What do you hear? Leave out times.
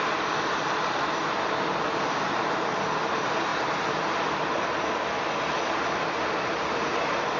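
Jet airliner engines running, a steady loud rushing noise with a faint high whine that holds level throughout.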